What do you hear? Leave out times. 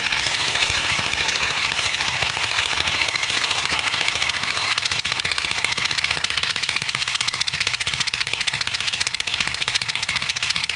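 Small single-cylinder engine of a homemade ride-on rotary mower running steadily under way, with a hiss from the spinning blade deck.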